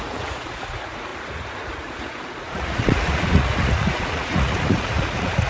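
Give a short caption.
Outdoor wind buffeting the microphone.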